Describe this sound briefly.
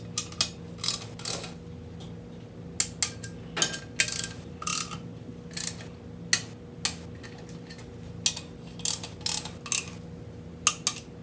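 Ratcheting torque wrench clicking in short, quick runs as the nuts on the main-cap studs of a Ford 4.6 V8 block are run down, with pauses as the wrench moves from nut to nut.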